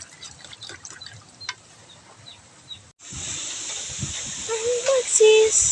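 Dark liquid marinade sloshing and trickling in a plastic tub, with small clicks. After an abrupt cut about three seconds in, a steady high sizzling hiss from a whole chicken roasting over a wood fire as it is basted, with several short pitched calls, the loudest near the end.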